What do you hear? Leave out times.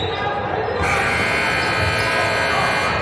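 Basketball dribbling and knocking on a hardwood gym floor under crowd chatter.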